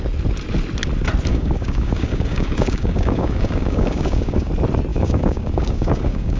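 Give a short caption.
Mountain bike descending a dirt trail at speed: heavy wind rush on the camera microphone over the tyres rolling on dirt, with the bike clattering and clicking over bumps.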